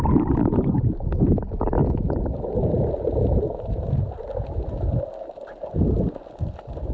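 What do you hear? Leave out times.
Water heard from a camera carried underwater on a breath-hold snorkel dive.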